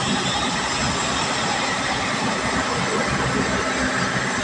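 Steady road noise from a vehicle cruising at highway speed, heard from inside the cabin: tyre and wind noise with a low engine hum underneath.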